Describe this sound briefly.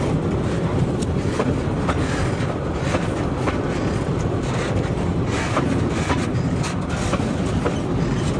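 Freight train of tank wagons rolling past: a steady rumble of steel wheels on the rails, with repeated clacks as the wheels cross the rail joints.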